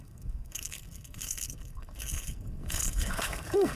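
Water splashing and sloshing at the surface in several short bursts beside the boat's hull as a redfish is unhooked and released, kicking as it swims off.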